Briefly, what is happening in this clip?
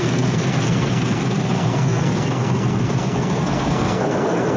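PDQ ProTouch Tandem soft-touch car wash's top brush scrubbing over the windshield and roof under water spray, heard from inside the car: a steady, dense rush of noise.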